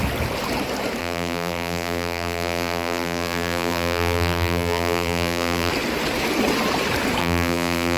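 Shallow, rocky river flowing over stones and through a small riffle: a steady rush of water. A louder low rumble comes in near the end.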